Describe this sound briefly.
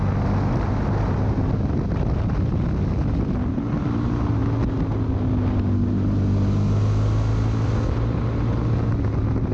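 Motorcycle engine running on the move, its pitch rising and falling with the throttle through the bends, under steady wind rush on the microphone.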